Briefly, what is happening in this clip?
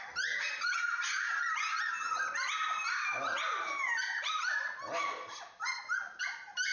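A litter of three-week-old Jamthund (Swedish Elkhound) puppies squealing and whining together, many short high-pitched cries overlapping continuously as they crowd in to nurse.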